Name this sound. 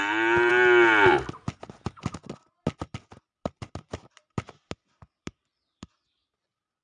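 cow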